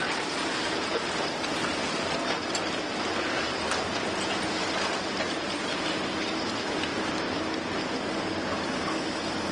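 Liebherr 954 long-front demolition excavator at work: its six-cylinder diesel engine running steadily under load, over a constant crackle and rattle of concrete and rubble breaking away and falling.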